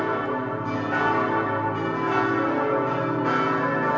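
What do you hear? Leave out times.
Five church bells tuned A, B, C-sharp, E and A ringing together, the largest a 3,116 kg Pfundner bell cast in 1961. The strikes come in an uneven, continuous stream and overlap, and each bell's tone keeps ringing under the next strokes.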